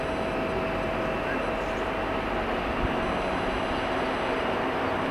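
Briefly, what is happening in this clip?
Distant Airbus A380's four Rolls-Royce Trent 900 jet engines running at low power before the takeoff roll.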